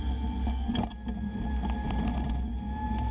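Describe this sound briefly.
Bobcat E10 mini excavator's diesel engine running under load with a steady whine, and a few sharp knocks scattered through.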